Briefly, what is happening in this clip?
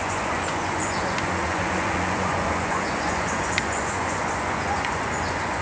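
Steady outdoor background noise with a low hum under it, and faint, short bird chirps scattered throughout.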